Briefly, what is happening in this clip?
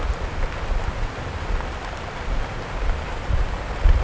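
Steady rushing noise.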